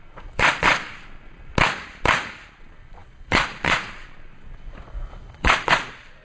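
A 9mm pistol-caliber carbine fires ten shots in five quick pairs, with roughly a second and a half between pairs. These are double taps, two shots per target.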